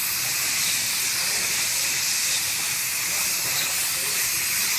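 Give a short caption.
Gravity-feed paint spray gun hissing steadily as compressed air atomizes paint.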